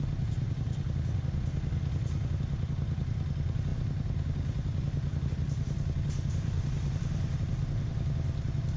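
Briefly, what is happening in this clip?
Quad bike (ATV) engines running steadily.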